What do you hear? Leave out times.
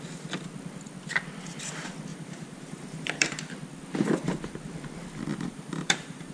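Screwdriver prying out the plastic push clips on a car's cabin air filter housing.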